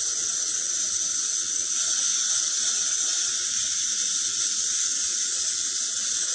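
High-speed dental drill whining steadily at a high pitch as it cuts a tooth, drilling out a cavity for a filling.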